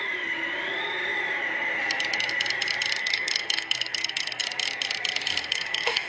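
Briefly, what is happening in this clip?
Soundtrack score without narration: a held high tone with a wavering, whistle-like line above it.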